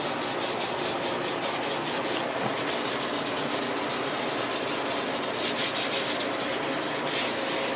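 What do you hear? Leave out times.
Steady rubbing or sanding noise on the guitar's wood, even in level throughout, with a faint steady hum underneath.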